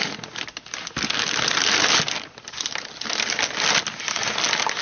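Thin plastic bag crinkling and rustling as it is pulled off a molded plastic pumpkin, with a brief lull about two and a half seconds in.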